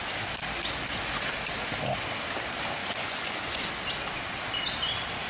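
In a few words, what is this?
leaf rustling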